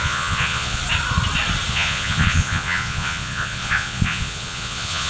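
Outdoor ambience: wind rumbling on the microphone over a steady hiss, with many short bird chirps in the background and a brief thump a little after three and a half seconds in.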